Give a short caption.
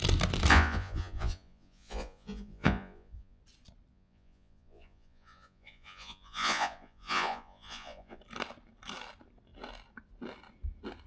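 A knife cutting through the crackled skin of roast pork belly on a wooden cutting board, crunching in bursts, with taps on the board.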